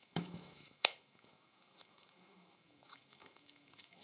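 A soft clear TPU case being pressed onto a smartphone by hand: two sharp clicks about half a second apart near the start, then a few faint taps and rubs as the case is worked over the edges.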